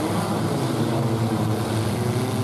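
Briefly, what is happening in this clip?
Engines of several modified compact pickup trucks running and revving up and down over one another in a demolition derby, with a few sharp knocks from the trucks colliding.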